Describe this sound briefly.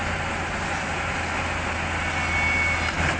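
Diesel engine of a Tata Hitachi EX200 crawler excavator running steadily under light load while it works its boom and bucket, a constant low drone with a few faint clicks.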